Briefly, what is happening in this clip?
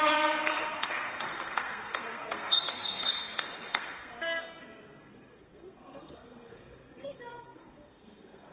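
Handball game in a reverberant sports hall.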